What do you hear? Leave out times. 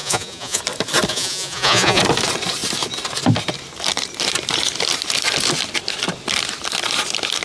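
Plastic zip-top bag crinkling and rustling as it is handled, with scattered clicks and taps.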